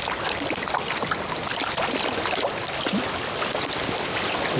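Shallow stream water running and lapping, with many small, irregular splashes and ticks at the surface.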